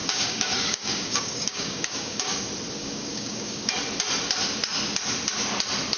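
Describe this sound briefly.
Hand hammer beating a steel gauntlet plate over the horn of an anvil: a fast, steady run of metal-on-metal strikes.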